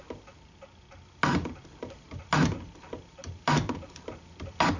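Shop-built hand shaper cutting a key slot in a 1018 steel block: four sharp cutting strokes of the tool bit, about a second apart. Each pass still removes metal without the dial being advanced, which the machinist takes for spring in the cut. A faint steady ticking runs underneath.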